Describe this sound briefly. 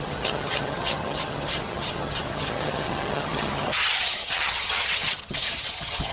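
Hands folding a sheet of puff pastry dough in thirds on a wooden board.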